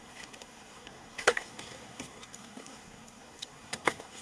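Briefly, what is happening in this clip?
Dry sticks and stones being handled and set down by hand: irregular clicks, knocks and light rustling, with short quiet gaps between.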